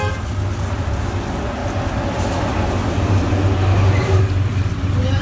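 Street traffic: a motor vehicle engine rumbling steadily and growing louder about three and a half seconds in as it passes close by. A short horn toot sounds near the start.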